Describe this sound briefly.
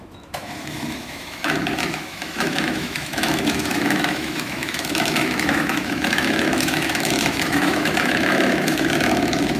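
Electric hand mixer running, its beaters whisking cake batter in a bowl.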